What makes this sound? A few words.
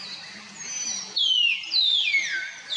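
animal call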